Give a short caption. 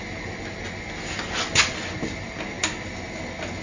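A few faint clicks and light knocks from hands working wires and a screwdriver inside a sheet-metal motor-starter box.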